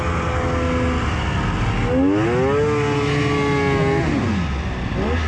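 Polaris Indy XLT 600 triple's three-cylinder two-stroke engine revving as the snowmobile pushes through deep powder. The revs climb about two seconds in, hold, then drop, followed by two short blips of the throttle near the end.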